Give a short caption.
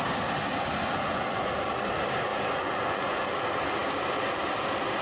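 AV-8B Harrier II Plus's Rolls-Royce Pegasus turbofan running at high thrust as the jet hovers just after a vertical takeoff: a loud, steady jet noise with faint steady whining tones.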